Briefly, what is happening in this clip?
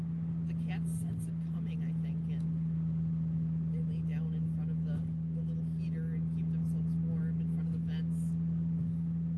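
A car's engine and road noise droning steadily inside the cabin while it drives, with a person talking over it.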